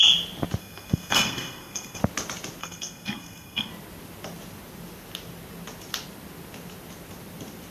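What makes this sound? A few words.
cockatiel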